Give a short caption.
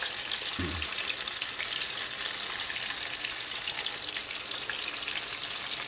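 Cracker-crumb-coated trout fillets frying in hot oil in a stainless steel frying pan: a steady sizzle with scattered small crackles.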